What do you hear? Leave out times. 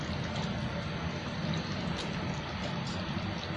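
Thin curry gravy boiling hard in a pan with soya keema koftas in it: steady bubbling and simmering, with a few small pops.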